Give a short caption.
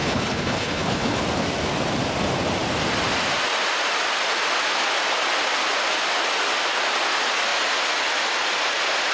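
Waterfall rushing steadily.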